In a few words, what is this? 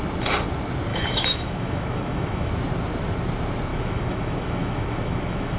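steel parts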